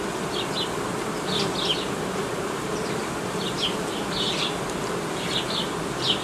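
Honey bees buzzing steadily around an open hive, with short high-pitched sounds coming and going throughout.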